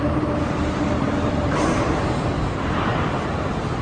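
35-tonne overhead travelling crane running while it carries a suspended railcar: a steady mechanical hum over a low rumble, with two short hisses about a quarter second and one and a half seconds in.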